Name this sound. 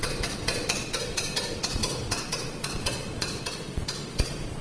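clicks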